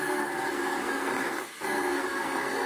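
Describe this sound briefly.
Yato YT-82120 SDS Plus rotary hammer with an 8 mm bit drilling into a concrete block.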